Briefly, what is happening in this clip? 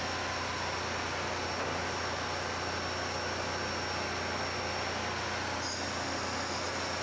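Haas TM-1 CNC vertical mill running under power.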